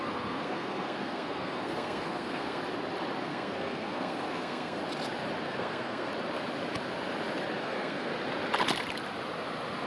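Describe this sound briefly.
Steady rush of river water close to the microphone, with a few sharp splashes as a netted barbel is handled in the shallows.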